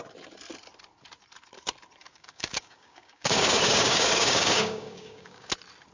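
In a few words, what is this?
machine gun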